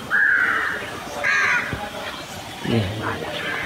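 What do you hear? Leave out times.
Crow cawing outdoors.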